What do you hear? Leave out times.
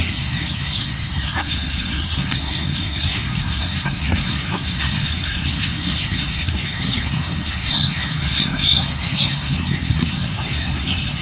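Foraging chickens giving faint, scattered clucks and high chirps over a steady low rumble.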